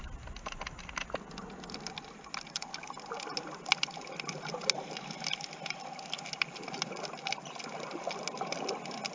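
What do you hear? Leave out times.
Underwater sound of a shallow lagoon: a dense, irregular crackle of many small sharp clicks over a faint steady wash of water.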